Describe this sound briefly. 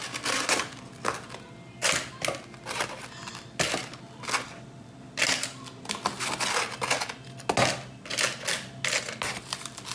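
Irregular clicks and rustles: metal chopsticks tapping and scraping in a parchment-lined air fryer basket as raw meat slices are laid in, with crinkling of the paper liner and the meat tray.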